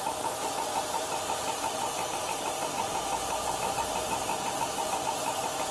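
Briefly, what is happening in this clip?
USATC S160 2-8-0 steam locomotive standing in steam, ready to depart, with a fast, even mechanical pulsing over a steady hiss.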